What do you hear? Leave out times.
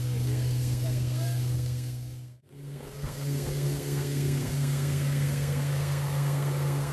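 Motorboat engine running steadily at speed, a low drone over the rush of wind and water.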